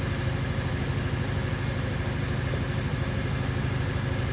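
A steady low background hum that does not change, with no other sound over it.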